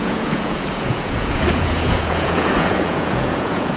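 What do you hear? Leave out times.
Whitewater rapid rushing and splashing around a packraft, with wind buffeting the microphone.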